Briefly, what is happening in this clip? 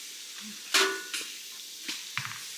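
Scattered sharp clicks and crackles with rustling as gear is handled around a small titanium wood stove.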